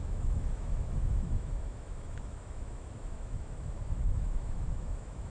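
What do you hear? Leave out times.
High-pitched insects trilling steadily, with a regular pulse, over a strong low rumble of wind on the microphone.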